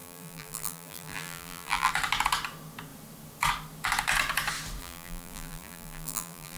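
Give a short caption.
Typing on a computer keyboard in several short bursts of keystrokes with pauses between them, over a faint low hum.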